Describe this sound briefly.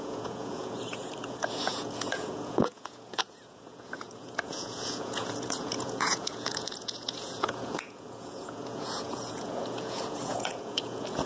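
Capuchin monkey biting and chewing on a toy held right against the microphone: irregular wet clicks, crunches and scrapes.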